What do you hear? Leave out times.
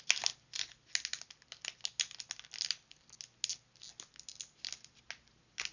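Foil wrapper of a Pokémon trading card booster pack crinkling and tearing as it is pulled open by hand, a run of sharp, irregular crackles.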